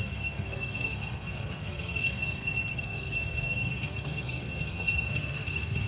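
Insects droning: a steady high-pitched whine that holds one pitch without a break, over a low rumble.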